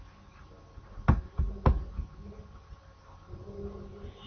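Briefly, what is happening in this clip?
A few light knocks and clicks from handling things at a desk.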